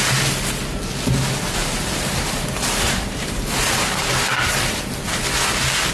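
Thin plastic bags rustling and crinkling in irregular bouts as they are smoothed flat and folded, with one sharp knock about a second in.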